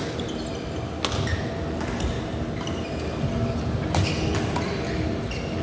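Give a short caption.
Badminton rally.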